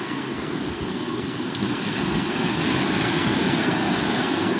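Wind buffeting the camera microphone: a steady, low, unevenly fluttering rush.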